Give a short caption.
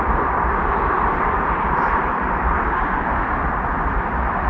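Steady outdoor ambient noise, even throughout, with no distinct events.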